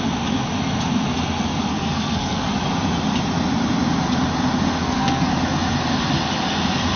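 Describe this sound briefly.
Heavy construction machinery's diesel engine running steadily with a low rumble.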